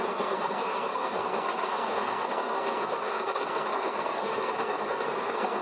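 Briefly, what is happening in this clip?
Cine film projector running with a steady mechanical whirr.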